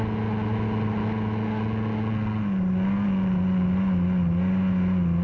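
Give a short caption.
Racing outboard motor on a small race boat running flat out at a steady high pitch, with wind and water rush.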